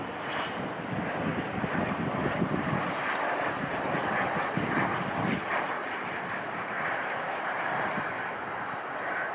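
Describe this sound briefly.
Twin turbofan engines of a Cessna Citation business jet on landing approach.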